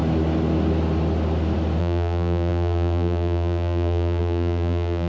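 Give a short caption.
A Cessna's single piston engine and propeller running steadily, heard from the aircraft.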